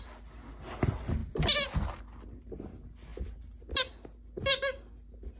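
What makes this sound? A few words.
squeaky toy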